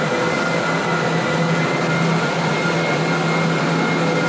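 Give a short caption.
Steady rushing noise with a high whine of an electric motor.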